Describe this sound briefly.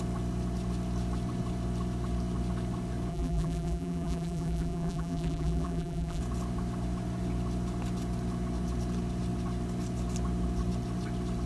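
Hamster nibbling and chewing a treat held in its paws.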